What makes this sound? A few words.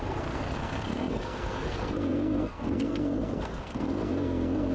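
dirt bike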